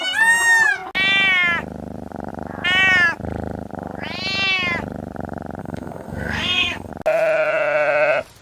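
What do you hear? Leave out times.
A run of animal calls. First a peacock calls over and over, loud cries that rise and fall in pitch.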